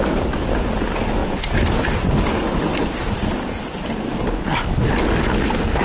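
Forbidden Dreadnought mountain bike descending a dirt trail at speed: tyres rolling over the dirt with a steady rumble and wind on the microphone, plus rattling clatter from the bike over bumps, loudest about four and a half to five and a half seconds in.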